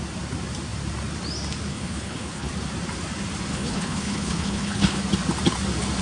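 Steady low hum with a hiss over it, with a faint short chirp under one and a half seconds in and a few sharp clicks about four and a half to five and a half seconds in.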